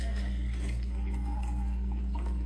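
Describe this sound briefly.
Herbal infusion poured from a jar through a fine mesh strainer into a glass tumbler.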